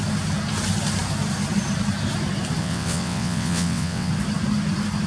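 Steady low hum of an engine running, under an even hiss, with a few faint ticks.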